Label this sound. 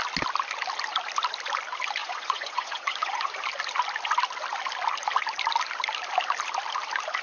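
mouse click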